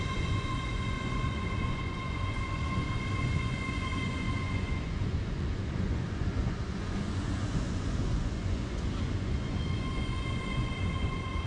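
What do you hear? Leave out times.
Hitachi Azuma passenger train running along the platform: a continuous rumble of wheels on rails with a steady high whine in several tones.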